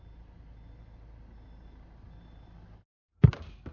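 Taxi van's engine running as it reverses, with faint high reversing beeps coming and going. It stops about three seconds in, and a loud sudden hit from a logo sting follows shortly before the end.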